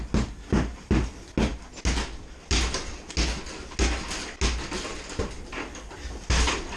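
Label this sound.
punching bag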